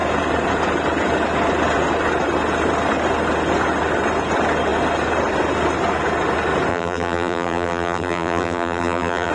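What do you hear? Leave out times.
Borewell drilling rig's heavy engine running steadily, a loud, constant machine noise with no breaks.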